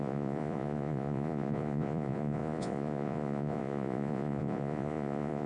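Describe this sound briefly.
Diesel-hauled train approaching from a distance: a steady low rumble with a faint, even hum over it, and a few light clicks.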